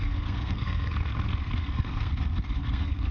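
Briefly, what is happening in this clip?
Motorcycle cruising at a steady speed, its engine and the rushing wind picked up by a bike-mounted camera as an even, unchanging low rumble.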